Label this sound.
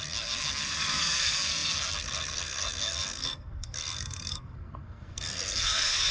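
fishing reel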